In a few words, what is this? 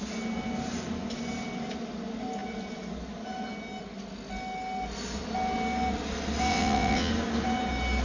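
reversing alarm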